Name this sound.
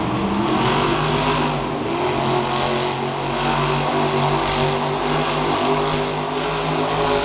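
monster truck engine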